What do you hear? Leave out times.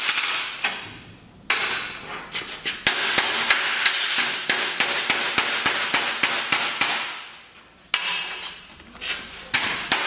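Metalworking hammer striking a strip of sheet steel in rapid, steady runs of blows, folding its edge over a steel bench edge, with a few short pauses between runs.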